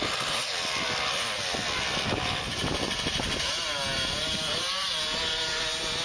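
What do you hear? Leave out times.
Two-stroke dirt bike engines revving, the buzzing pitch rising and falling over and over as the throttle is worked.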